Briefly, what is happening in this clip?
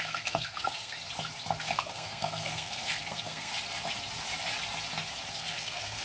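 Whole peeled onions frying in hot refined oil in a kadhai.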